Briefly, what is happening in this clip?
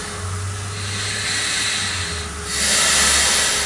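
A person breathing deeply and audibly while holding a yoga posture.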